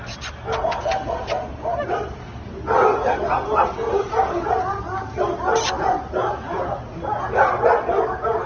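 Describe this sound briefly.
A dog vocalising off and on.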